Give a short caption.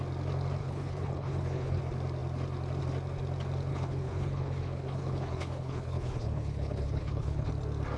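Case 310 crawler bulldozer's engine running steadily at light throttle while the dozer blades packed sand, its note shifting slightly a couple of times.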